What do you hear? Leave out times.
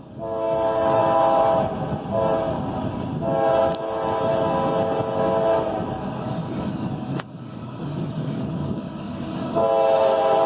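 Diesel freight locomotive's air horn blowing repeated blasts, most of them long and one or two short, as a CSX freight train approaches and passes beneath. Under the horn, the locomotive and the autorack cars rolling over the rails make a steady rumble.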